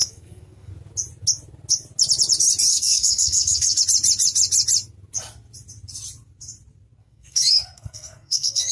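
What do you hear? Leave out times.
Olive-backed sunbird (sogon ontong) singing.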